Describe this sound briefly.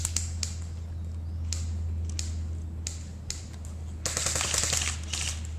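Airsoft rifles firing.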